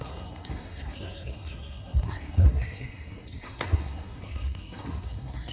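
Badminton play on indoor courts: sharp racket strikes on shuttlecocks, short squeaks of court shoes and heavy thumping footfalls, the loudest thumps a little past the middle.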